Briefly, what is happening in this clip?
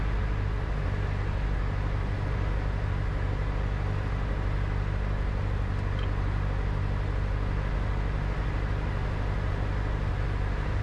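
Piston engine and propeller of a single-engine light aircraft droning steadily, heard inside the cabin during the approach descent.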